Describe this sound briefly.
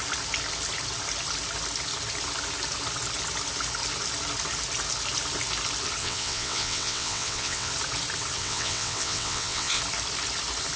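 Olive oil with dried salted fish (tuyo) bubbling and sizzling steadily in an aluminium wok.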